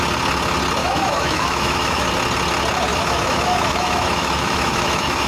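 Parked bus engine idling steadily, with faint voices a couple of times.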